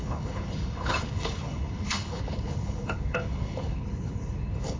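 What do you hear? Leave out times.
Scattered light clicks and ticks, some with a brief ringing tone, as a plastic sensor cover and silicone pressure tubing are handled and the tubing is fed through a hole in the wall.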